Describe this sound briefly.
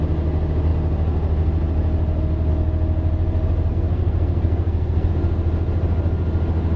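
A KiHa 147 diesel railcar under way, heard from inside the passenger car: its DMF15HSA diesel engine drones steadily under the rumble of wheels on rail.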